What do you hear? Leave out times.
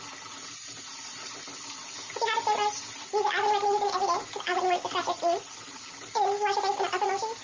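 Water running steadily from a sink tap during face washing.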